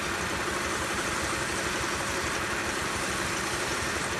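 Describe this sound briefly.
Belt-driven wood lathe running steadily, its drive motor and pulleys spinning a turned wooden spindle.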